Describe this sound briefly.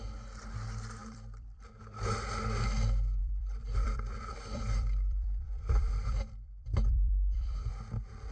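Hollowing tool cutting the inside of a spinning segmented pear-wood vase on a wood lathe, heard from inside the hollow vessel.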